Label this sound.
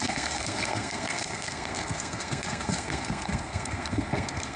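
horse hooves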